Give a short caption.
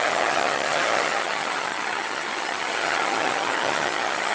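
Surf: small waves breaking and washing up a pebble beach.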